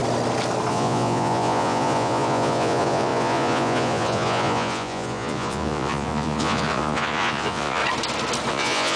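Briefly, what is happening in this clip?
A 4x4 truck driving on a gravel forest road, heard from inside the cab. The engine runs steadily over tyre and road noise, and its pitch shifts a few times as the revs change.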